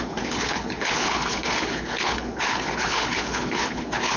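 Plastic spoon stirring jewelry through a cleaning solution in an aluminium-foil-lined dish, with faint, irregular scraping and crinkling of the foil.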